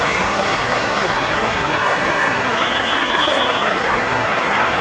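Road vehicles driving past close by on a narrow street: a steady, even rush of traffic noise.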